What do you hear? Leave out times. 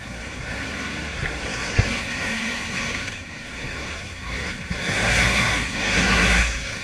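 ATV engine riding under throttle, revving up and easing off in repeated surges, with the pitch rising on each burst of throttle.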